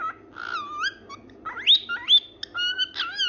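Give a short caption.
Cockatiel whistling.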